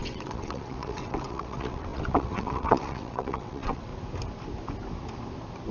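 A steady low rumble of wind and water around a bass boat, with a few sharp knocks and clicks about two to four seconds in as a hooked spotted bass is lifted aboard.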